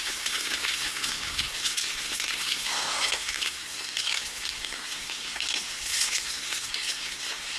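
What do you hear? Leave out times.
Mountain bike tyres rolling along a forest road.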